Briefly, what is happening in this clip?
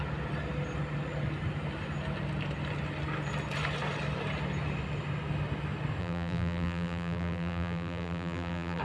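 Diesel engines of Kobelco hydraulic excavators running steadily with a low hum, with scattered knocks and clanks as the steel buckets work and drop stone.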